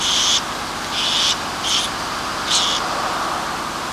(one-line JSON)
{"title": "Rue du Vieux Bourg, Sauveterre-la-Lémance, France - Swallows - Hirondelles", "date": "2022-08-21 18:30:00", "description": "Tech Note : Sony PCM-M10 internal microphones.", "latitude": "44.59", "longitude": "1.01", "altitude": "502", "timezone": "Europe/Andorra"}